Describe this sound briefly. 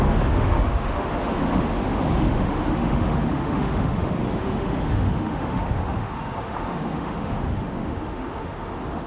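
City street ambience: passing traffic, scattered voices of passers-by, and wind buffeting the microphone with a heavy low rumble.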